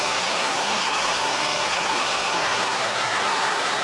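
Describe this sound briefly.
Portable 5000 W generator's engine running steadily under load; it is a non-silent open-frame type.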